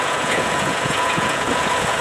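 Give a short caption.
A diesel engine running steadily, with a low rumble, a thin steady whine and light knocks.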